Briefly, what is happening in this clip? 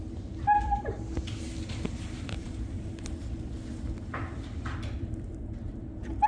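Four short, high-pitched animal cries, each dropping slightly in pitch.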